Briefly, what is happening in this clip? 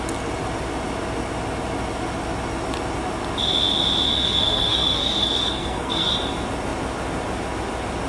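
GV-E400 diesel-electric railcar standing with its diesel engine idling, a steady hum.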